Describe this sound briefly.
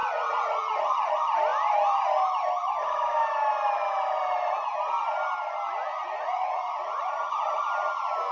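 Several police sirens sounding together from a patrol convoy. Slow wails rise and fall over one another, mixed with a rapid yelping warble.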